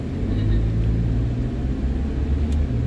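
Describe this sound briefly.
Car interior noise while driving on a city highway: a steady low engine and road drone whose low hum steps up and down in pitch.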